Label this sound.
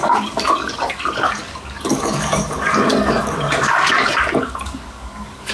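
pouring liquid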